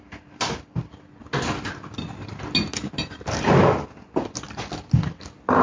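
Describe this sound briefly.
Eating at the table: a metal fork clinks and scrapes on a ceramic plate, with mouth sounds of chewing, among scattered knocks and thuds.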